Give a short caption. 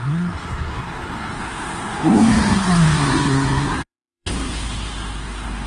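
A string of short clips of cars driving past and accelerating, the engine pitch rising and falling with each car, cut apart by several brief dead silences.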